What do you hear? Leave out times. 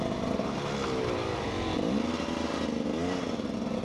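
Enduro motorcycle engine heard from on the bike, revving up and down over and over as the throttle is worked along a twisty forest trail, with rattling from the bike.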